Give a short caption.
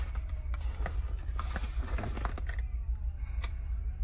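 Cat-supply packaging being handled: a cardboard box and plastic pouches rustling and crinkling in irregular bursts, over a steady low hum.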